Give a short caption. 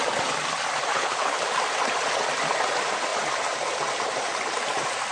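Fast-flowing stream rushing over rocks: a steady, even rush of water.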